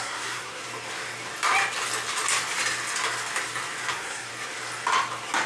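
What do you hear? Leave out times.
Upright low-speed masticating juicer running on carrots: a steady motor hum with a fast, even low pulsing, broken several times by sharp cracks and clatters as carrot pieces are fed down the chute and crushed.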